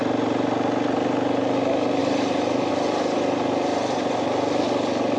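KTM 500 dirt bike's single-cylinder four-stroke engine running at steady revs while being ridden.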